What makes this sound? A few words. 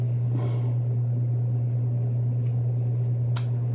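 machine hum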